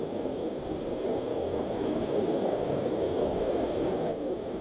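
Steady low rushing background noise picked up by an open microphone on a video call, with no distinct events.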